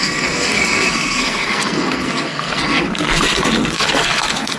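A hooked fish splashing at the water's surface as it is reeled in: a run of short, irregular splashes about three seconds in, over a steady background hiss.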